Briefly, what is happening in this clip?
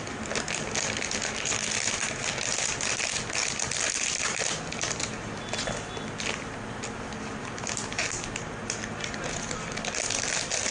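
Plastic chocolate-drink sachets crinkling as they are handled and cut open with scissors, in irregular bursts with quieter pauses between.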